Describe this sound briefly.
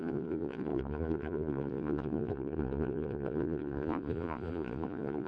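Underwater ambience picked up by a submerged camera: a steady, muffled water rush with many sharp crackling clicks.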